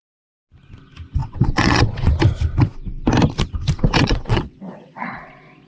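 A hand handling the camera: a run of loud knocks, bumps and rubbing against the microphone, starting about half a second in and stopping about a second before the end, followed by a faint steady hum.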